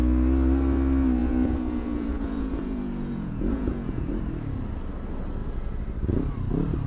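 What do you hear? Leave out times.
Motorcycle engine heard from the rider's seat as it works through traffic.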